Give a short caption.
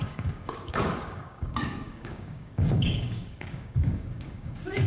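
Squash rally.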